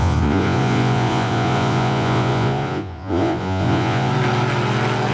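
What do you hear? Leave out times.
Monster truck engines running with a steady rumble, revved up and down now and then.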